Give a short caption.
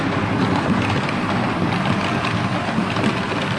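Märklin H0 model trains running on metal M-track: a steady rolling clatter of small wheels on the rails, with the hum of the running gear.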